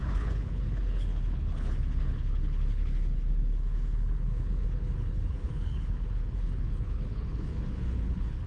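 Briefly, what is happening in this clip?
Steady low rumble of a Honda motorcycle riding slowly through dense traffic, with trucks running close alongside.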